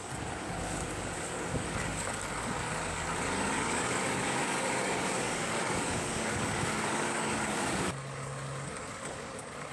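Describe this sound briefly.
Wheel loader's diesel engine working hard while its stump-grubber attachment pulls tree stumps and roots out of the ground. The engine pitch rises and falls repeatedly as it is loaded and revved.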